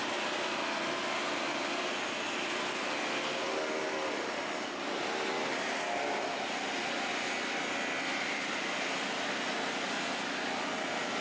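Steady mechanical drone of machinery running at a demolition site, with a faint wavering hum inside it. It starts abruptly and fades out near the end.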